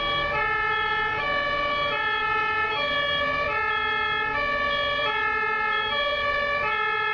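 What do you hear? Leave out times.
Emergency vehicle's two-tone siren sounding steadily, a high and a low note alternating evenly, over the low rumble of the vehicle driving.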